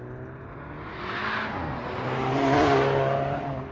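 Volkswagen Mk7 GTI's 2.0 L turbo four-cylinder, fitted with a CTS Turbo high-flow catted downpipe and the stock cat-back exhaust, driving past under power. The engine and exhaust note builds to its loudest close to three seconds in as the car passes, then fades as it pulls away.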